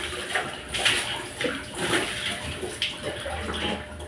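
Water splashing during a bucket-and-dipper bath: water from a small plastic container splashes into a plastic basin and onto a tiled floor in uneven splashes about once a second.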